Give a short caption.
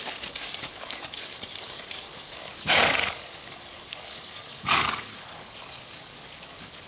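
Paint mare trotting on arena sand, with light hoofbeats, and three loud, breathy snorts.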